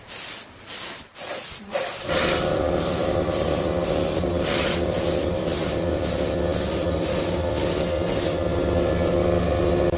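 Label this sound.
spray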